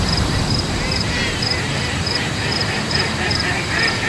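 Crickets chirping in a steady rhythm, about two high chirps a second. From about a second in, a faint run of rapid repeated calls joins them and grows toward the end.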